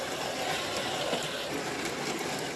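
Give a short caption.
A small electric tracked vehicle driving: its electric drive motors and gear transmission whine while its plastic Delrin tracks and sprockets clatter and grind over dirt and dry leaves.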